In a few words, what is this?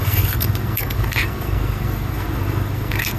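scope turret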